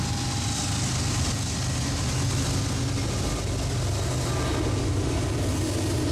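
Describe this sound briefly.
Norfolk Southern diesel-electric freight locomotive with its engine running, a steady low rumble under a noisy hiss.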